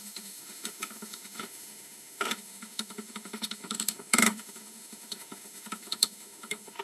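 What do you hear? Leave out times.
A spoon stirring chicken pieces and shredded cheddar in a frying pan, with irregular clicks and scrapes of the spoon against the pan over a light sizzle.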